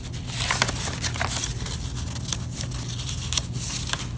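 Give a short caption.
Construction paper rustling and crinkling as paper strips are threaded over and under the slits of a paper loom and pushed into place, in irregular rustles and scrapes.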